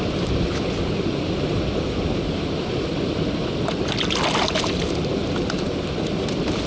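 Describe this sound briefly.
Wind buffeting the microphone as a steady low rumble.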